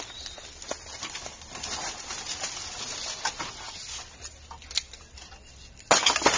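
Leaves and stems of a passion fruit vine rustling and crackling as its support is pulled away and it is brought down over a small wooden shelter roof, with a louder burst of rustling near the end.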